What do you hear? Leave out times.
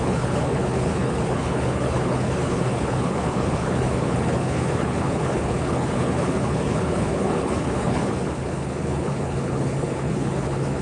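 Cabin noise of an Embraer ERJ145 in cruise flight: a steady roar of airflow and its rear-mounted Rolls-Royce AE 3007 turbofan engines, with a low hum underneath.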